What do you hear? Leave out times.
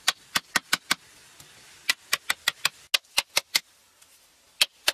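Quick runs of sharp, hard taps, three to six at a time and several runs in all, as a hand-held stone knocks pebbles down into a wet mortar bed.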